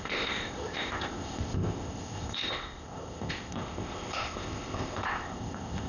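Wooden toy tool pieces (bolts, nuts, blocks) clacking against each other and against the wooden toolbox as a toddler handles and rummages through them: irregular, sharp knocks, about eight of them, over a faint steady hum.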